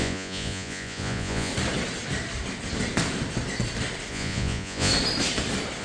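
Boxing sparring: feet shuffling and thudding on the ring floor in a steady low rumble, with a few sharp smacks of gloves landing, about two and a half and four and a half seconds in.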